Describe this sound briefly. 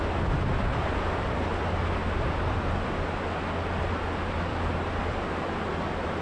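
Heavy tropical rain pouring down, a loud, steady hiss with a low rumble underneath.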